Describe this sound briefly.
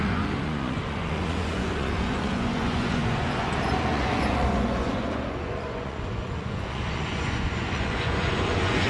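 Jet airliner engines on landing, a loud, steady rush over a low rumble.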